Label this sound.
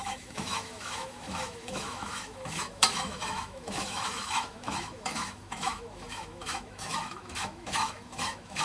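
stirring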